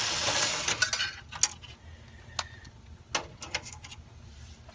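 Screws being worked out of the copier's hard drive mounting plate with a handheld screwdriver: a loud rasping burst in the first second, then scattered light metallic clicks and clinks of the driver, screws and sheet-metal parts.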